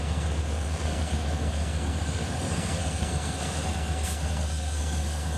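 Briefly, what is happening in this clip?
Norfolk Southern diesel freight locomotives passing at low speed, a steady deep engine drone with the freight cars rolling behind them.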